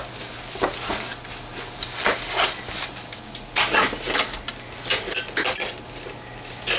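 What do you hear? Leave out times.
Metal dental instruments clinking and clattering as they are picked out and handled, in scattered, irregular sharp clinks.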